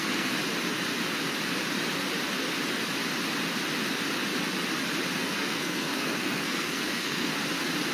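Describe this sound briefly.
Brooks Falls, a broad low waterfall on the Brooks River, rushing steadily as water pours over the ledge: an even, unbroken wash of water noise.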